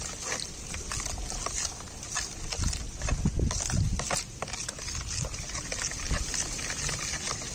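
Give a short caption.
A metal spoon stirring a watery turmeric-and-lime mixture with crushed garlic and onion pieces in a plastic tub, giving irregular clicks and scrapes.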